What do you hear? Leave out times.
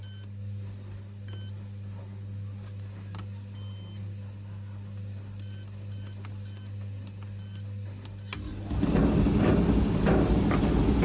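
Candy Smart Touch tumble dryer in service test mode: its control panel gives a series of short high beeps as the buttons are pressed, over a steady low hum.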